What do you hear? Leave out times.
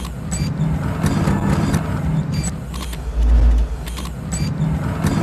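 An elevator car hums and rumbles, with light ticks throughout.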